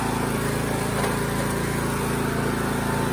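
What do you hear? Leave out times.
Craftsman T110 riding mower's engine running steadily at a constant speed.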